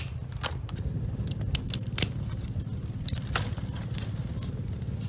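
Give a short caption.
A small campfire of dry twigs and leaves.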